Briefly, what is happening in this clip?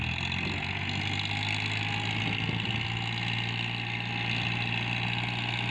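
Farmtrac Champion tractor's diesel engine running steadily under load as it drags a rear implement through the soil.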